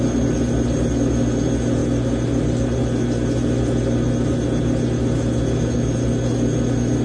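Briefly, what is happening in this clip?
Consul 13 kg top-load washing machine running mid-cycle with a steady low electric hum.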